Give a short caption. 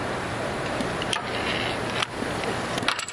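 Steady hiss and hum of a running CNC centerless grinder and its autoloader, with several short metallic clinks.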